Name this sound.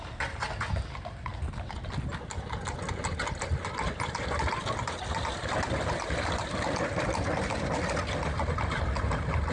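horse hooves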